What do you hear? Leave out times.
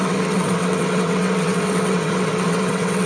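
Kubota SR-J5 combine harvester's engine running at a steady speed, heard from on the machine, a loud, even drone.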